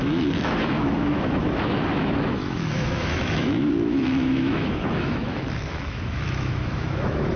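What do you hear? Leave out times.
Motocross bike engine heard onboard, revving hard and dropping back again and again as the rider works the throttle and shifts gears.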